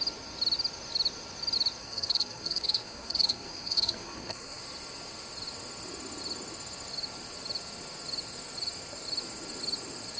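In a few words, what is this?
insects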